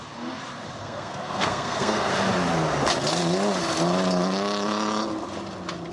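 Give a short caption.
Nissan Micra rally car's four-cylinder engine revving hard on gravel, the pitch climbing through each gear and dropping back at the gear changes, several times over.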